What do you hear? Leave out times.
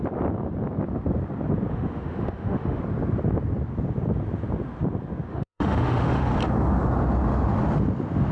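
Car engines and tyre noise of street traffic, with engine note rising as cars accelerate, and wind buffeting the microphone.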